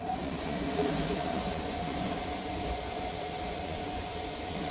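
A steady mechanical hum over a low rumble, with one held tone that fades out near the end, from an unseen engine or machine. A short low thump comes just before the end.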